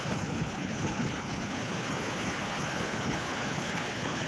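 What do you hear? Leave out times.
Ocean surf breaking on the beach: a steady wash that swells louder several times as waves come in, with wind buffeting the microphone.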